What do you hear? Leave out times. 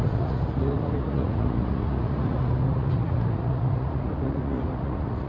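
Steady street traffic noise with a low engine hum, and faint voices now and then in the background.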